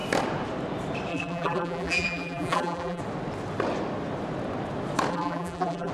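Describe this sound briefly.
Tennis balls struck by rackets and bouncing on an indoor hard court during a practice rally.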